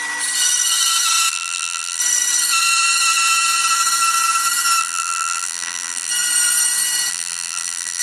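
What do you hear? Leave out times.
Bandsaw running and cutting through a sheet of wood along a curve: a steady machine whine under a rasping cut that comes and goes as the board is fed and turned.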